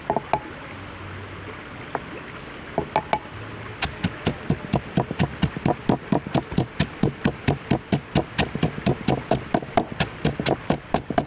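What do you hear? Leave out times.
Pestle pounding chillies, garlic and other spice-paste ingredients in a wooden mortar.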